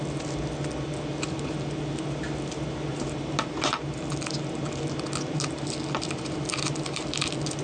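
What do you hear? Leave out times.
Hands working raw spiny lobster tails on a wooden cutting board, with soft squishing and the odd click of shell over a steady hum.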